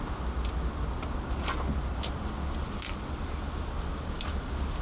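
Light hand-handling of silver duct tape: a few soft, short clicks and crinkles, the clearest about three seconds in, over a low steady rumble.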